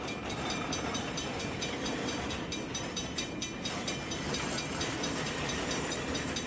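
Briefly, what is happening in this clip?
Railroad cars rolling slowly past, their wheels running on the rails, while a grade-crossing signal bell rings steadily with a fast, even beat.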